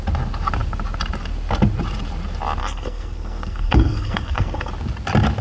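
Plastic centre-console tunnel trim being pried up by hand around the gear lever: a few sharp clicks and knocks as its stiff clips let go, the loudest about three and a half seconds in, over a low steady hum.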